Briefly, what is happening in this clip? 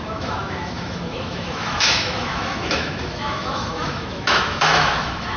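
Background of a large gym: a murmur of distant voices and room noise with scattered sharp clanks and knocks of equipment.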